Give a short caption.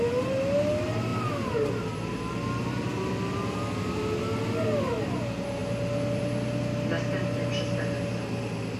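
MAN NL283 city bus pulling away, heard from inside, its ZF automatic gearbox whining over the engine drone.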